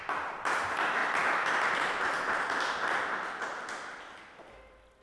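A small audience applauding, strongest in the first three seconds and dying away over the last two.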